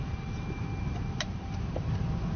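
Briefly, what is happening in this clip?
Gas wok burner running under an empty iron wok.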